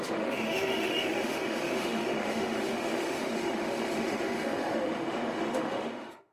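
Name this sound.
wood lathe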